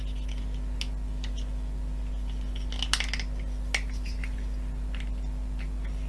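Light clicks and taps of plastic model-kit engine parts handled and pressed together by hand, with a cluster of sharper clicks about three seconds in and another a second later. A steady low hum runs underneath.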